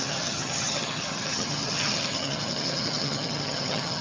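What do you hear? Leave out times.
Truck-mounted concrete pump and mixer truck engines running steadily.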